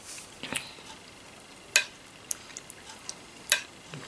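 Metal spoon clinking against a soup bowl while eating: a few sharp, separate clicks, the loudest about two seconds in and near the end.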